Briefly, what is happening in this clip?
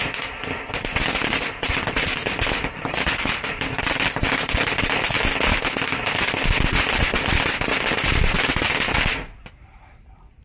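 Small F1 fountain firework burning.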